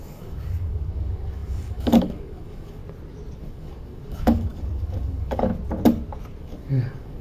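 Handling noise as a portable turntable is wrapped in a soft non-woven cloth sheet: a low rumble of rubbing, with four short light knocks.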